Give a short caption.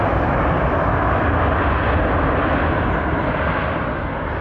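Boeing 737-900ER's CFM56-7B jet engines running loud and steady during the landing rollout on the runway.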